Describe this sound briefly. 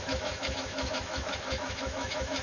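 A 5/8-scale Wood Brothers 22/70 steam traction engine running.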